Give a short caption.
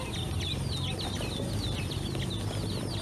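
A brood of domestic ducklings peeping softly and continuously, many short high calls overlapping, while they feed.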